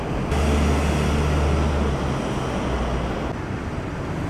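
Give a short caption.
Steady low rumble and hiss of background ambience.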